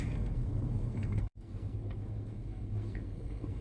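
Low, steady rumble inside a Maokong Gondola cabin as it rides the cable, with a few faint ticks. It cuts out abruptly about one and a half seconds in, then resumes.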